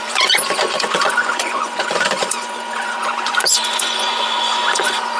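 Spice shaker shaken over raw ribeye steaks: a quick run of rattling ticks in the first couple of seconds, then fewer, scattered ticks. A faint steady hum runs underneath, with a higher steady whine for about a second and a half in the middle.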